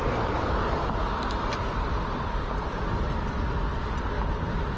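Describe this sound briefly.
Steady city street traffic noise.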